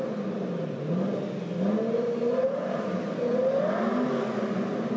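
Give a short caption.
BMW M3 E92's V8 with a Herrmann valve exhaust, revved hard again and again.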